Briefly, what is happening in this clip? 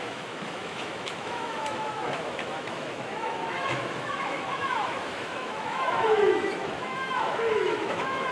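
Echoing indoor pool: a steady wash of swimmers splashing under the noise of spectators.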